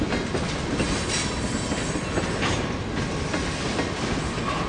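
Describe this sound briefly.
Cars of a mixed freight train (tank cars, covered hoppers, autoracks) rolling steadily past close by: continuous rumble and clatter of steel wheels on the rails.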